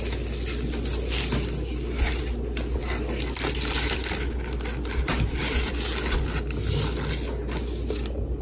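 Gift wrapping paper and gold foil curling ribbon rustling and crinkling as they are handled and pulled open, with irregular sharp crackles. The crinkling dies down near the end.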